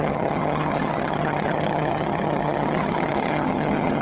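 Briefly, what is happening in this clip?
Go-kart engine running continuously as the kart laps the track, heard close up from a camera on the kart itself. The engine note holds steady, with small shifts in pitch through the corners.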